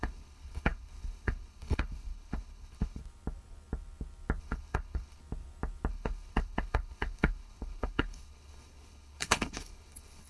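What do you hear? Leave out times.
A soft oil pastel stick drawn in short strokes over a black-painted MDF board.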